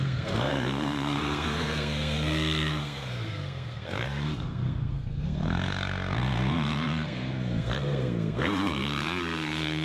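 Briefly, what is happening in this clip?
Motocross dirt bike engines being ridden hard, the pitch climbing and dropping again and again with throttle and gear changes.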